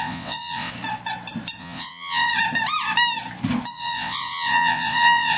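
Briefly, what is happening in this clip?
Dog chewing a rubber squeaky toy, squeaking it over and over.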